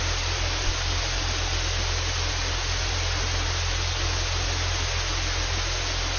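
Loud, steady static hiss over a low hum, with no other sound standing out from it: noise on the livecam's audio feed.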